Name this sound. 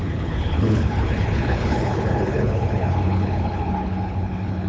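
passenger train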